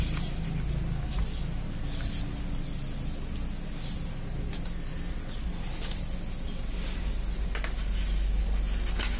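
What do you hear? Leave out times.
A sheet of origami paper handled and folded by hand: rustling, crinkling and sharp crease clicks at irregular moments.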